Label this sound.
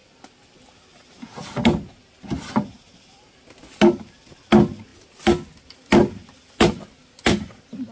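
wood chopping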